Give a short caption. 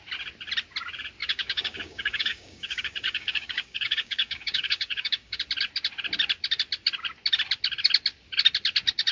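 Bulbul alarm calls: rapid, repeated chirps in a near-continuous chatter.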